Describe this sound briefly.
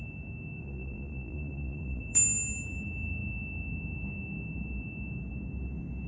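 A steady high-pitched tone rings on unbroken.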